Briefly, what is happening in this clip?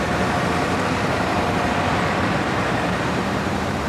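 City street traffic noise.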